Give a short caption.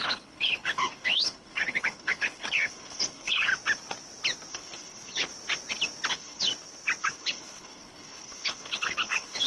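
Bulbuls calling in short, quick chirping notes that sweep up and down, dozens of them in rapid, irregular runs.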